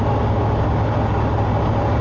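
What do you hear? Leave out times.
Steady engine and road noise inside a GMC pickup's cab at highway speed while it tows a loaded trailer: a strong low drone under an even rushing haze.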